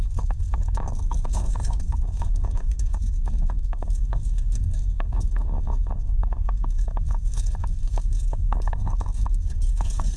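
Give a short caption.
Car cabin rumble as the car drives slowly over cracked, broken asphalt, with many irregular clicks and knocks from rattles and bumps as the wheels cross the rough surface.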